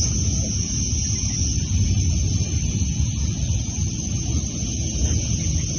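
Steady outdoor ambience: an even high-pitched hiss over a low, shifting rumble of wind on the microphone.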